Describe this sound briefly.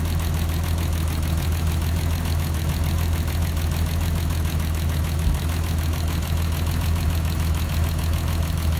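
1989 BMW 325i's M20B25 2.5-litre inline-six engine running steadily at idle.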